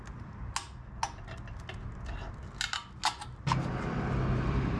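Screwdriver clicking and knocking against the metal of a 42RE transmission case while prying out the last servo, a handful of sharp taps. About two-thirds of the way in, a steady low hum with a hiss over it starts and keeps going.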